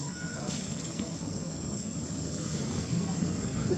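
Low steady rumble of a motor, growing louder toward the end.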